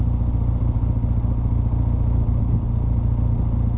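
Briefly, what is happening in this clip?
BMW R1200 GS Adventure's boxer twin engine running steadily while riding.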